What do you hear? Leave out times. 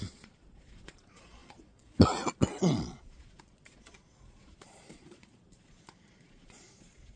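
A man coughing and clearing his throat.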